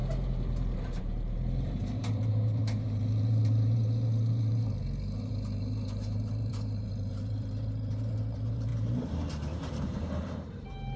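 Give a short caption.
A pickup truck's engine running as it drives off along a dirt track, its note shifting several times.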